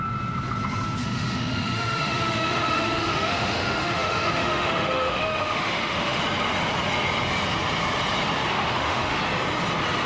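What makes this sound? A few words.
freight train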